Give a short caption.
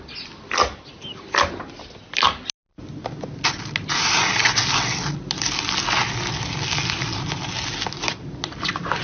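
Hands working slime: first a dense crunchy crackle as fluffy foam slime is kneaded.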